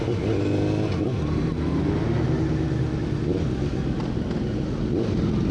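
Suzuki GSX650F inline-four motorcycle engine pulling away at low speed, its pitch rising briefly about half a second in, then settling to a steady low-revving run.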